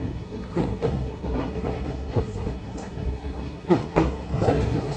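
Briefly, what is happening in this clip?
Odakyu 8000 series electric train (field-chopper control) running, heard from inside the car: a steady low rumble with irregular clacks of the wheels over rail joints.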